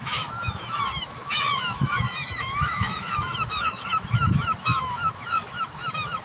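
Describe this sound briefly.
A large flock of birds calling overhead: a dense, continuous chatter of many short overlapping calls. Irregular low thumps on the microphone come and go through it.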